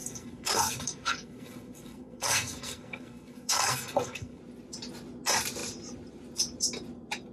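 Escarole salad being tossed in a stainless steel mixing bowl with a wooden spoon and a metal utensil: leaves rustling as the utensils scrape and knock against the bowl. About four loud tossing strokes come a second or two apart, with a few softer ones near the end.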